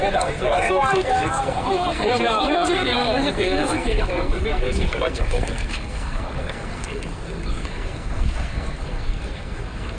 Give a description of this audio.
A group of young people through a network awareness, Nearly six million people participated in the call for protest march, Taiwan's well-known writers and directors involved in protests and speeches, Binaural recordings, Sony PCM D50 + Soundman OKM II